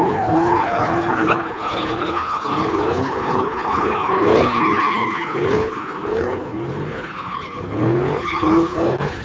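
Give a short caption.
Car tyres squealing and an engine revving hard as a car slides in circles doing donuts.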